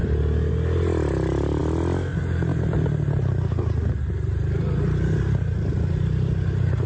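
ATV engine running under throttle, its pitch dipping and then rising between about a half and two seconds in.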